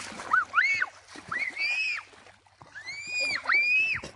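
A bird calling: about six high whistled calls in pairs, each rising, holding and falling.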